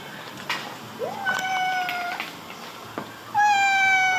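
A cat yowling twice, each a drawn-out call held for about a second. The first scoops up into its pitch, and the second, louder one comes near the end.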